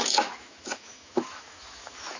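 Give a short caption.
Chickens: a rooster crowing and hens clucking, over many irregular sharp taps and knocks.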